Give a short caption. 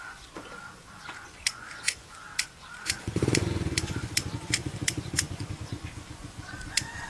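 Chickens clucking, with a string of sharp clicks.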